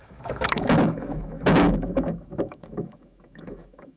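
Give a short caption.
Water splashing and churning as a sea kayak capsizes and is rolled back upright, heard from a deck-mounted microphone that goes under water.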